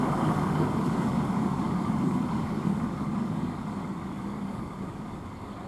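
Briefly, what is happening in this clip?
Yellow railway works vehicle (Bauzug) passing at slow speed: its engine running and its wheels rolling on the rails.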